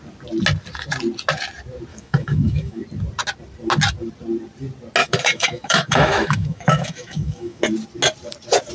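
Metal spoon clinking and scraping against ceramic plates and a stainless steel pot while food is served: irregular sharp clicks, with a quicker run of clinks and a short scrape about five and a half seconds in.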